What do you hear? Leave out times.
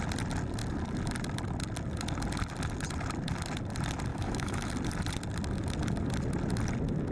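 Mountain bike rolling fast down a dirt trail: wind rushing over the microphone with steady tyre rumble, and frequent small knocks and rattles as the bike runs over bumps.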